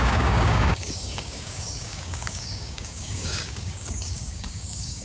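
Wet forest outdoors: a steady rushing noise, like rain or wind on the microphone, cuts off abruptly about half a second in. It is followed by quiet woodland ambience with a few faint ticks and faint short high chirps.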